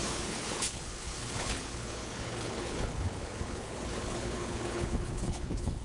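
Steady industrial machinery noise: a loud hissing rush over a low hum, with a few sharp clicks about a half and one and a half seconds in.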